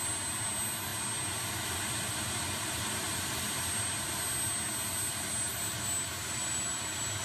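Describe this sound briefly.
Model jet turbine of a large radio-controlled F-104 Starfighter spooling up after starting.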